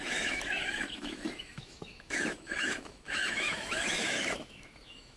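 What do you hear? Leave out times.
RC rock crawler's electric motor and geared drivetrain whirring in short throttle bursts as it climbs wet rock and dirt.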